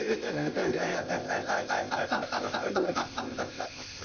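A man chuckling, a long run of short laughs.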